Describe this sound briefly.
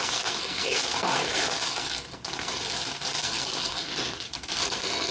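Hands handling and turning over a foam RC warbird airframe: light rustling and rubbing against the foam.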